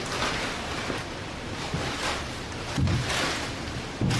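Soft scuffling as a Cavalier King Charles Spaniel puppy plays with a large plush toy on carpet, broken by a loud dull knock about three seconds in and a second, softer one just after four seconds.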